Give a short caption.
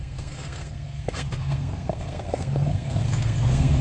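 A 4x4 truck driving over a rough off-road trail: the engine and drivetrain run low and uneven, swelling and easing off, with a few sharp knocks from the bumps.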